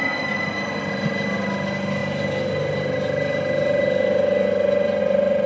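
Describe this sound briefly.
Rhaetian Railway ABe 8/12 Allegra electric railcar train rolling past at close range, growing louder as the cars go by. Steady high whines from the electric drive run under the sound of the wheels on the rails.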